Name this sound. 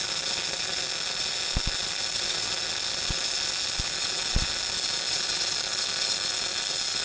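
welder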